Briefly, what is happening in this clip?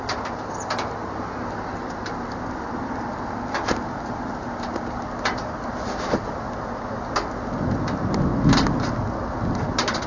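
Steady outdoor rumble with a low hum underneath, broken by scattered small sharp clicks.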